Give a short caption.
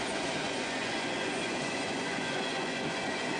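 Empty steel coal hopper cars of a freight train rolling past close by: a loud, steady rush of wheels on rail, with thin steady high squealing tones over it.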